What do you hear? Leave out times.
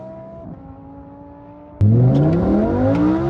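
Lamborghini Huracán EVO's V10 through a Tubi Style aftermarket exhaust, launched at full throttle from a standstill: the engine note climbs and drops back at each quick upshift.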